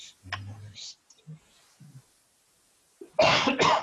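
A person coughs twice in quick succession near the end, two short loud bursts. Faint, low voice sounds come earlier, about half a second in.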